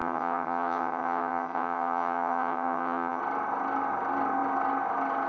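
Twin-shaft shredder running empty: a steady motor and gearbox hum with a constant whine from the turning cutter shafts. A few faint ticks near the end as a plant leaf reaches the blades.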